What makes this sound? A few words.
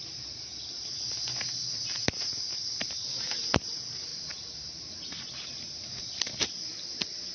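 insects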